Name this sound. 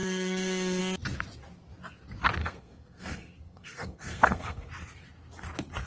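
rotary tool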